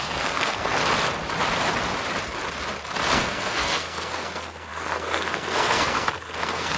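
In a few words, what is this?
tarp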